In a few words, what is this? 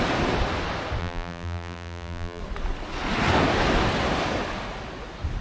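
ocean waves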